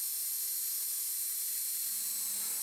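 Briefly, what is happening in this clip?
Cordless drill running with a steady whine as its bit drills through the thin web of aluminum, about 20 to 30 thou, left at the bottom of a pocketed hole in an aluminum plate.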